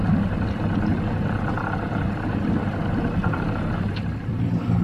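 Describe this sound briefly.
Outboard motor running steadily as a small boat moves through the water, a low hum.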